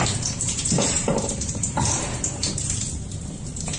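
Hot oil in an iron kadhai sizzling and crackling softly after salt and turmeric have been added, with scattered pops that thin out.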